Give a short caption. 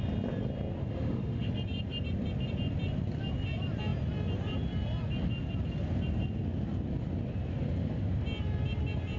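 A large crowd of motorcycle engines idling together in a steady low rumble.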